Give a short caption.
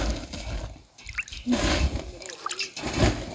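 Liquid sloshing and splashing in short irregular bursts, with a few brief drips or ticks between them.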